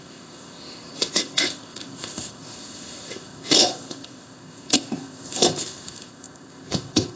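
A metal cake pan clinks and knocks against a plate as it is turned upside down onto it to release the cake. There are several short, sharp knocks in small clusters, the loudest about three and a half seconds in.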